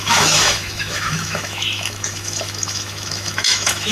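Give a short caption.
Steel ladle stirring and lifting thick curry in a pot: liquid sloshing and dripping back off the ladle.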